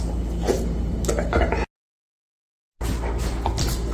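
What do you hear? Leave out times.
Bernese mountain dog moving about on a hard kitchen floor, its claws clicking, with wet mouth sounds of the dog taking and chewing food, over a steady low hum.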